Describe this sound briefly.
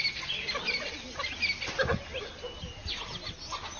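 African wild dogs giving many short, high-pitched, bird-like chirping and twittering calls in quick succession.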